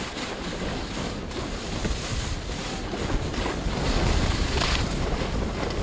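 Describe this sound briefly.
Wind rushing and buffeting over the microphone of a downhill skier, with the hiss of skis sliding on packed, groomed snow.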